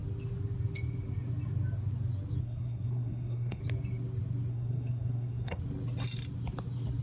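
Savannah monitor lizard chewing a hornworm: scattered small wet clicks, with one sharp, louder crunch about six seconds in. A steady low hum sits underneath.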